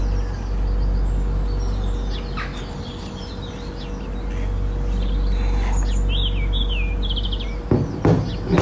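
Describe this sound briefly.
Birds chirping over a steady low hum.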